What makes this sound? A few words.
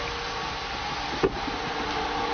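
machine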